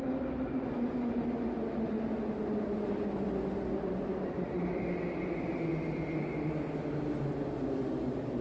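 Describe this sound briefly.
Metro train pulling into the station and slowing to a stop.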